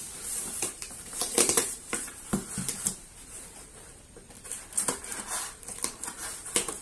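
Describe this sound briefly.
A cardboard shipping box being opened by hand: a blade slitting the packing tape, tape tearing, and the cardboard flaps being folded back.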